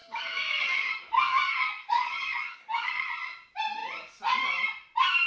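Rhodesian Ridgeback puppy crying in repeated high-pitched yelps and whines, about two a second.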